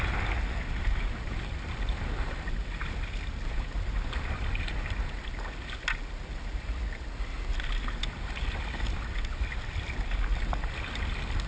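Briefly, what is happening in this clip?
Double-bladed kayak paddles dipping and splashing as a tandem kayak is paddled along, over a steady low rumble of wind on the microphone.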